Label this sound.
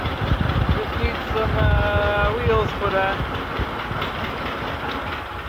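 tractor engine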